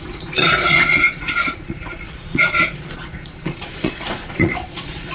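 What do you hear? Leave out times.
Forks and spoons clinking and scraping on ceramic plates while eating: scattered light clinks.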